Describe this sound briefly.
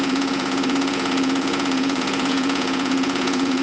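Diesel injector test bench running: the drive motor spins the high-pressure fuel pump with a loud, steady hum while a Bosch common-rail injector is fired in the idle/start test at about 300 bar.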